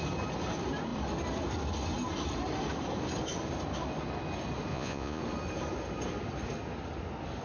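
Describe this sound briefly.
Sydney Light Rail tram rolling past at close range and moving away, its running noise fading as it goes.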